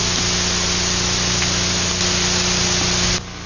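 Steady hiss from a VHS tape transfer, with a low mains hum under it; the hiss drops off abruptly near the end.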